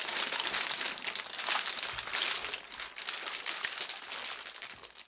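Dozens of plastic and glass foundation bottles and tubes tipped out of a wire basket onto a shag rug, clattering against each other in a dense run of knocks for about five and a half seconds before stopping.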